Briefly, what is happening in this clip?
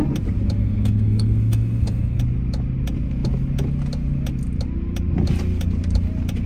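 Inside a car's cabin: a steady low rumble of the engine and road with scattered light ticks.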